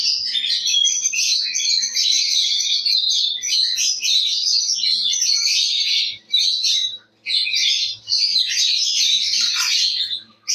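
A flock of lovebirds chattering, dense and continuous, with a few short breaks in the second half.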